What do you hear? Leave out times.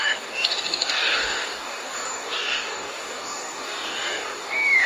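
Bird calls and chirps over a steady outdoor background, with short runs of quick falling whistled notes.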